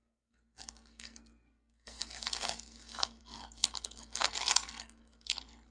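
Lip balm packaging crinkling and tearing as it is opened by hand: a few faint rustles about a second in, then steady irregular crinkling and tearing from about two seconds in until near the end.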